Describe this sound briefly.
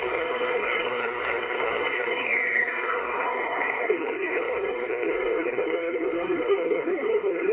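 Hiss of a 10-meter band receiver from the Voyager VR9000 radio's speaker as it is tuned up the band.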